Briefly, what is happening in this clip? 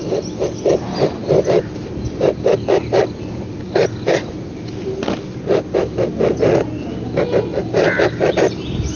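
A curved iron blade shaving the green rind off wedges of ash gourd: a run of short, sharp scraping and cutting strokes at an uneven pace.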